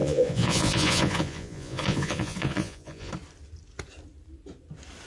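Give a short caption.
Baku fighting pigeons cooing, with knocks, clicks and rustling among the calls.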